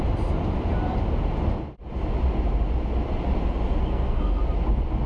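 Steady road and wind noise inside a car cabin at highway speed, mostly a low rumble with a hiss on top. It drops out sharply for an instant about one and a half seconds in.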